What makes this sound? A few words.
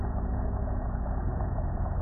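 motor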